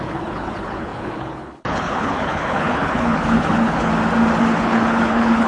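Road traffic noise. After a brief break about two seconds in, a car engine's steady hum comes in and grows a little louder.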